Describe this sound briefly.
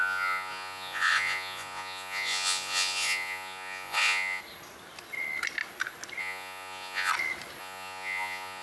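A rooster crowing faintly in the distance, with small birds chirping over quiet rural background. A few sharp taps stand out.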